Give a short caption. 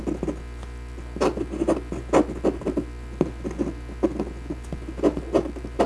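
Steel fountain-pen nib scratching and tapping on Bristol paper in quick runs of short strokes.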